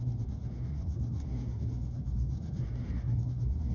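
Black colored pencil shading on paper, quick steady back-and-forth strokes making a dry scratching rub.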